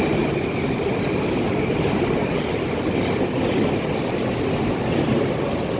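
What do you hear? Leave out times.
Moscow Metro train pulling out of an underground station, its motors and wheels rumbling along the rails and echoing in the hall.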